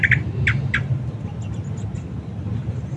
Soundscapes > Nature
Virgin Hill Natural Soundscap – Cerro Ambiente Natural
Natural ambient sound recorded at Cerro de la Virgen, in the city of Talca, Chile. A calm soundscape captured from an elevated area of the city, featuring a subtle blend of wind and birdsong. The recording reflects the tranquility of the place, with delicate sounds that vary according to the intensity of the wind and the presence of local birds. Ambiente registrado en el Cerro de la Virgen, ciudad de Talca (Chile). Sonido ambiente natural capturado en un entorno elevado de la ciudad, donde se percibe una mezcla sutil de viento y pájaros. El registro refleja la tranquilidad del lugar, con sonidos delicados que varían según la intensidad del viento y la presencia de aves locales. agrega eso en ingles